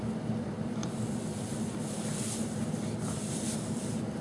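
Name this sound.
hay rustling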